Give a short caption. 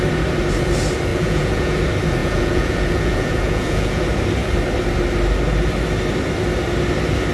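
Heavy machinery running steadily, a constant low rumble with a steady hum and a few brief faint high clicks or squeaks.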